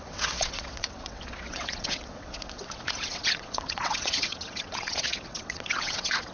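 Shallow water sloshing and splashing in irregular bursts as a large mirror carp is moved about in a net at the water's surface.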